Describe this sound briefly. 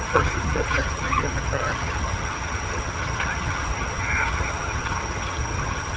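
River water rushing around an inflatable raft.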